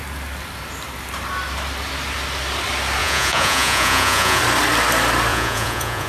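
A road vehicle passing, its noise growing louder to a peak then fading, over a steady low hum. About halfway through comes one sharp clink of tableware.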